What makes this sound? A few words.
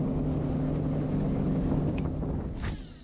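outboard engine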